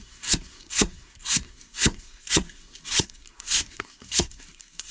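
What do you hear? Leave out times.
A heavy steel cleaver chopping shallots, onion and chillies on a thick wooden block.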